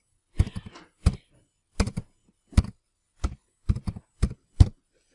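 Computer keyboard keys being typed, a dozen or so loud, sharp keystrokes in short irregular runs that stop about four and a half seconds in.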